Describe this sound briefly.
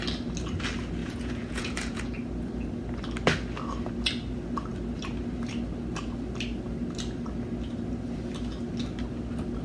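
Close, quiet chewing of a jelly bean: irregular soft wet mouth clicks.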